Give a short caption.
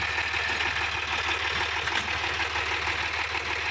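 Diesel engines of the Sonalika DI-50 RX and Swaraj 855 FE tractors running steadily with an even diesel chatter.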